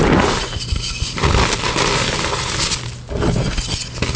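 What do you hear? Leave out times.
Hands squeezing and crumbling reformed gym chalk in a heap of chalk powder.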